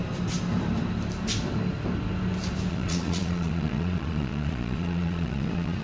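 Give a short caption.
Inside a moving tram: steady running rumble of wheels on the rails.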